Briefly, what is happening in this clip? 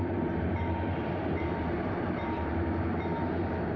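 Several Conrail diesel locomotives leading a westbound freight as they pass, engines running with a steady rumble.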